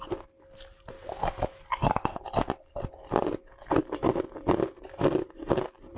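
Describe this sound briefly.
Chunks of ice crunched between the teeth.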